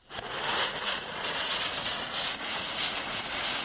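Diwali ground spinner firework (chakri) burning, giving a loud, steady hissing rush of sparks that catches and builds to full strength a moment in.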